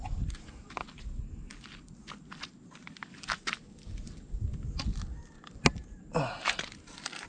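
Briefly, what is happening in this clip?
Footsteps on a concrete roof slab, with scattered knocks and rustles from a handheld camera being moved about.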